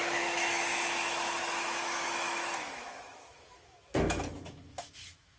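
Hand-held hair dryer blowing steadily with a constant hum, switched off about two and a half seconds in and winding down. Two short knocks follow about a second apart.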